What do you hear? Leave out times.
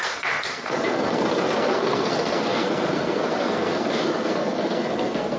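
Large game-show prize wheel spinning.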